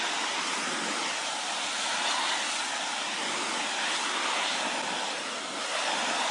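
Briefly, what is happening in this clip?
High-pressure washer jet spraying hard onto stone, a loud steady hiss with small surges as the spray moves.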